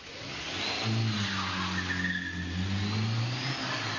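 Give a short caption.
A hatchback car sliding around a lot: its engine revving hard while the tyres squeal.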